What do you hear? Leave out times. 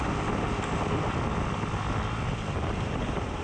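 Yamaha sport motorcycle's engine running along at road speed.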